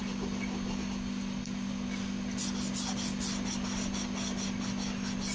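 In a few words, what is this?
pen on paper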